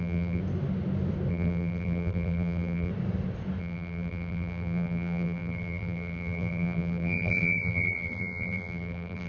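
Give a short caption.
Electric regional train heard from inside the carriage, rolling slowly with a steady low rumble.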